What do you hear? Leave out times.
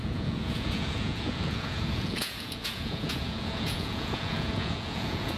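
Loud, steady low rumble with a constant low hum, broken by a few sharp clicks.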